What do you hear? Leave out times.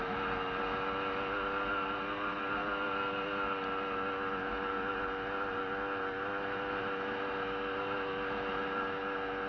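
Jawa 50 single-cylinder two-stroke racing moped engine held at high, steady revs under full throttle, heard onboard.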